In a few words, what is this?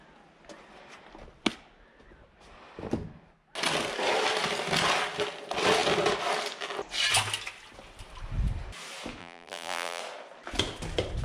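shovel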